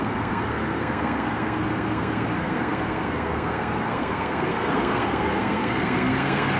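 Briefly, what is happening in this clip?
Street traffic with trolleybuses and cars passing close by: a steady mix of engine and tyre noise.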